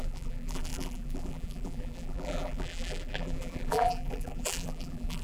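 A man panting and gasping with his mouth burning from an extremely spicy chip: repeated short, breathy breaths, with two sharper voiced gasps about three and a half and four and a half seconds in.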